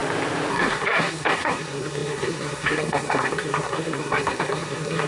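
Plates and dishes clinking and clattering as they are set down and handled on a table: a cluster of sharper clatters about half a second in, then lighter scattered clinks, over a steady low hum.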